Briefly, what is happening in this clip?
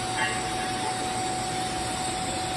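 TIG welding arc burning steadily while filler rod is fed in by hand: a continuous even hiss with a constant tone underneath.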